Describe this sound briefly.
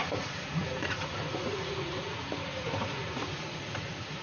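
Mixed vegetables and soya chunks sizzling as they fry in oil and masala in a large metal pot, with a metal ladle stirring and scraping through them and clinking against the pot now and then. The vegetables have just been added to the roasted masala.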